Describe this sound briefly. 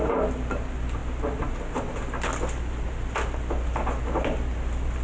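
Hands pulling apart a hot boiled Dungeness crab: irregular small clicks and crackles of shell breaking and being handled on foil.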